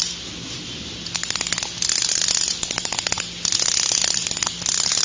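Bare antique mechanical alarm-clock movement, with no bells fitted, running its alarm: the hammer rattles rapidly back and forth on the escape wheel as the alarm spring unwinds. A short burst comes first, then from about one and a half seconds in longer runs of fast clicking with brief pauses.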